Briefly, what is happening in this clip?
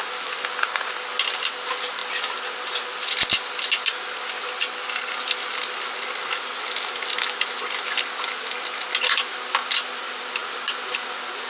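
Scattered light clicks and metallic clinks of small cordless-drill parts being handled: a screwdriver, small gears and the motor tapped and set down on a wooden bench.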